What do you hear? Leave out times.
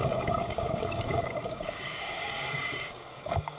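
A scuba diver breathing through a regulator, heard underwater.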